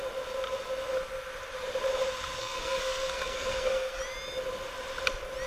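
Wind rushing over the camera microphone of a paraglider in flight, with a steady whistling tone running through it. A couple of brief rising chirps sound near the end, with a sharp click just before the second.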